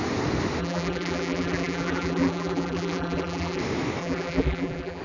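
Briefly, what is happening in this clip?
Muddy floodwater rushing and churning down a concrete dam spillway, a steady loud wash of water noise, with wind buffeting the microphone now and then.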